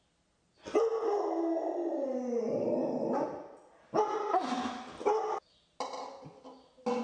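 Siberian husky howling in a tantrum: one long howl that slides down in pitch, starting about a second in, then three shorter howling calls.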